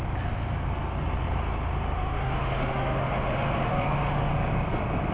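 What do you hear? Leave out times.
KTM 1290 Super Duke GT's V-twin engine running under way on the road.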